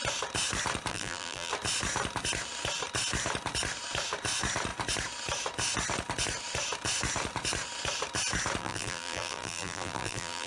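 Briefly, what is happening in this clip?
Cobra electric cigarette-tube filling machine running continuously, a fast, even mechanical clatter as it cycles through stuffing tobacco into tubes and ejecting finished cigarettes, over a faint steady whine.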